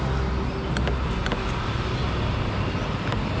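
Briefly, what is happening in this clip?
Steady road traffic noise from a busy street, a continuous rumble of passing vehicles.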